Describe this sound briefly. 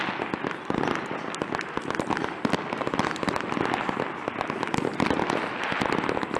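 Fireworks going off in a continuous barrage: many crackling and popping bursts overlapping, with no break.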